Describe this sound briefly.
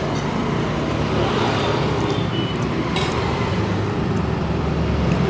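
Steady background hum and hiss of a roadside eatery.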